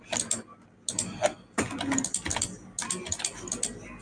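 Computer keyboard keys being typed and clicked in an irregular clatter of sharp keystrokes.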